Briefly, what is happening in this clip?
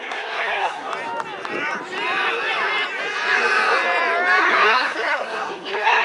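Sideline crowd at a lacrosse game.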